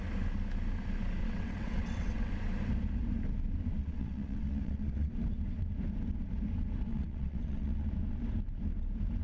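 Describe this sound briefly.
Cessna 152's four-cylinder Lycoming O-235 engine and propeller, heard from inside the cabin on a landing approach.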